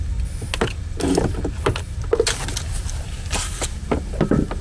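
Handling noises as a one-pound propane cylinder is threaded onto a brass adapter fitting: a string of short clicks, knocks and scrapes, about five sharp ones, over a low steady rumble.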